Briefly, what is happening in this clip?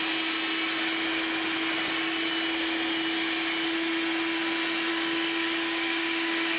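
Electric hand mixer running steadily, its twin beaters whisking chocolate pancake batter in a bowl.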